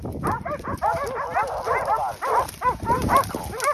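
A pack of hunting hounds baying in a dense chorus of short, overlapping yelps from several dogs at once, the sound of hounds holding a group of wild boar at bay.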